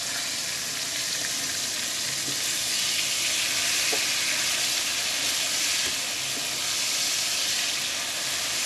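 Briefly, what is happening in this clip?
Floured, egg-dipped colin fillets shallow-frying in hot oil in a frying pan: a steady sizzle that swells and eases a little.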